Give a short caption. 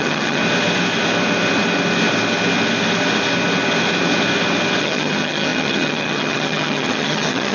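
Steady, loud machine noise in a plastic-film plant, where a conveyor-fed roll guillotine is advancing a film roll: an even drone with two steady high-pitched whines over it.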